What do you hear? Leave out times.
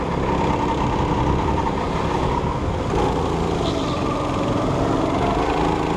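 Go-kart's small petrol engine running hard through a lap, its pitch rising and falling over and over as the kart speeds up and slows for corners.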